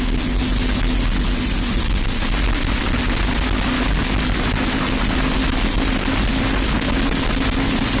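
Onboard sound of a racing kart's Briggs & Stratton Animal single-cylinder four-stroke engine running hard at a steady high speed, with a constant rush of wind and tyre noise over the microphone.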